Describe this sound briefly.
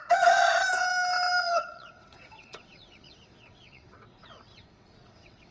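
Rooster crowing.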